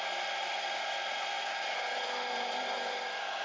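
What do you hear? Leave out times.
Milling machine running with a dovetail cutter cutting a tooth into a ratchet wheel under flood coolant: a steady machine whine of several tones.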